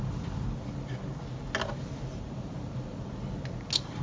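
Computer mouse clicking twice, about two seconds in and again just before the end, over a low steady hum.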